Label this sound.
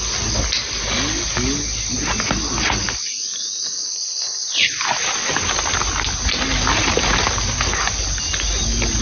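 pruning shears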